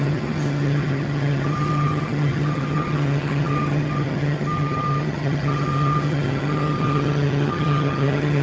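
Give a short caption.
Heavy diesel equipment running with a steady low drone.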